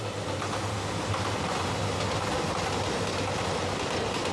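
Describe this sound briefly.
JR Shikoku Nanpu limited express diesel train passing, growing louder as it approaches and fading as it goes away.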